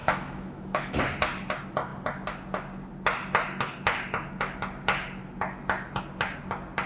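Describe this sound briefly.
Chalk on a chalkboard in quick, short strokes, drawing rows of small plus signs.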